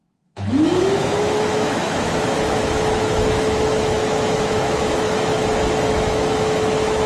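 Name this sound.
vacuum cleaner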